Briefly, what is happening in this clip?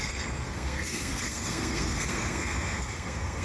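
Double-stack container well cars of a freight train rolling past close by: a steady, heavy rumble of steel wheels on rail that swells and eases, with scattered short clanks and squeals.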